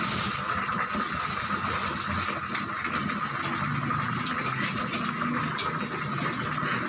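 Garlic cloves frying in hot oil in a small steel pan over a low gas flame: a soft, steady sizzle with scattered small crackles.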